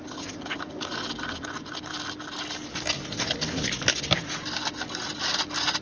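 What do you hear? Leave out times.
Kitchen towel damp with isopropyl alcohol rubbed over the plastic body of a OO-scale model goods van.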